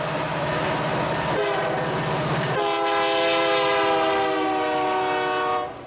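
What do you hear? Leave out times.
Multi-chime air horn of a BNSF EMD GP60M leading a freight train, sounding long, short, long, the close of a grade-crossing signal.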